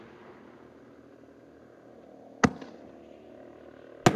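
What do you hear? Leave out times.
Consumer reloadable mortar shells firing.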